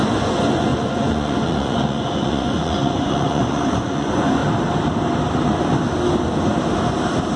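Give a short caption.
DB class 403 ICE 3 high-speed electric train pulling out of the station.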